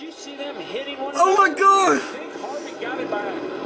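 Excited voices from a NASCAR race on television, loudest about one and a half seconds in, with a low steady race-car engine drone underneath near the end.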